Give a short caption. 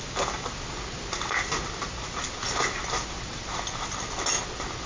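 Scattered light clicks and taps of small hard plastic items being handled on a table, over a faint room hiss.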